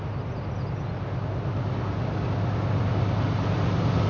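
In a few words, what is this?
freight train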